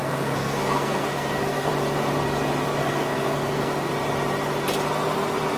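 Kenworth C500 bed truck's Cummins diesel engine running steadily at low speed, heard close beside its exhaust stack, with a single short click about four and a half seconds in.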